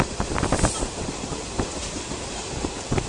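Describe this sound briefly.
Train running along the track, heard from on board: a steady low rumble of wheels on rail with irregular knocks and rattles.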